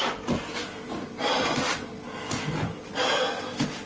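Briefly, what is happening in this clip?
A man breathing hard from exercise, with irregular rubbing and knocking from his body moving against the floor or mat.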